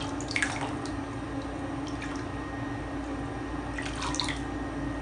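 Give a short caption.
Water drips and small splashes in a bathtub.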